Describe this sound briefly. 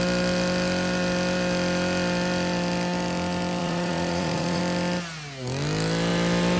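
Mitsubishi TL231 brush cutter's 23cc two-stroke engine held at high revs, steady and loud.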